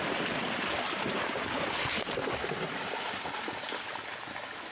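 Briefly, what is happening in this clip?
Continental bulldogs splashing through a shallow creek.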